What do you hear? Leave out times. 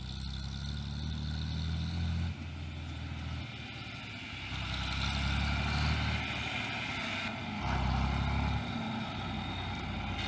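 John Deere 4020 tractor's six-cylinder diesel engine running as the tractor is driven.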